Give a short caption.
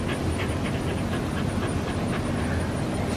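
A doodle dog panting steadily.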